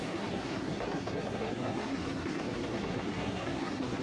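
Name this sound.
freight train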